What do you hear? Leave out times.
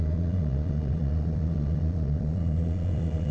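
Steady loud rumble heard inside the cabin of an Embraer E175 airliner, from its two GE CF34 jet engines and the airflow.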